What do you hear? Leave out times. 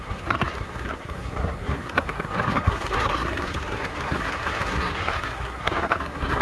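Wind rushing over the microphone on a moving motorcycle, with a steady low rumble of road and traffic noise. The rush swells and fades, with scattered crackles from gusts hitting the mic.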